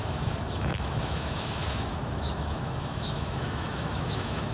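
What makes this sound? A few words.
outdoor ambience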